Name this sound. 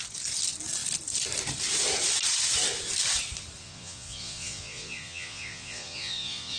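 twigs snapping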